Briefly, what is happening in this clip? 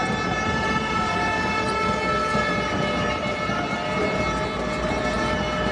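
Basketball arena during a stoppage: crowd voices and a basketball bouncing on the hardwood court, echoing in the hall.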